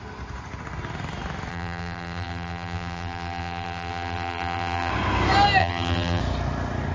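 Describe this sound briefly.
Small-engined road traffic passing close by: motorcycles and three-wheeled auto-rickshaws, their engines swelling and fading as each goes past.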